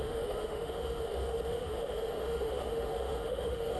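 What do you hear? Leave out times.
Steady rush of wind and road noise picked up by a bike-mounted camera riding at speed along a road.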